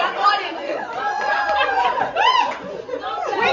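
A group of women's voices chattering and calling out over one another, indistinct. About three-quarters of the way through, one voice gives a high exclamation that rises and falls.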